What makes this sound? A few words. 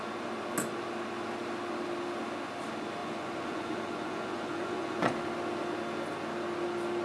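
metal lathe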